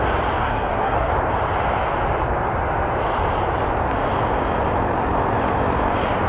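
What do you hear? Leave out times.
Steady rushing noise with the faint, high whine of a radio-controlled model biplane's motor flying overhead.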